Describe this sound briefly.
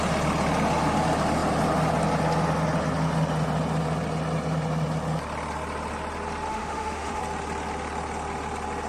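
Swaraj 855 FE tractor's diesel engine running steadily under load as it pulls a PTO-driven rotavator through the soil.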